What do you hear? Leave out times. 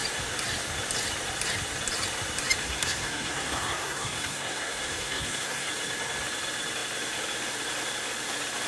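Metal lathe running steadily with a high whine, spinning a part turned from 3/8 steel drill rod.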